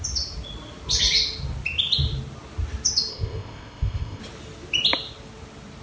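European goldfinch giving about five short, high chirping calls, several of them rising in quick steps, with soft low thumps beneath.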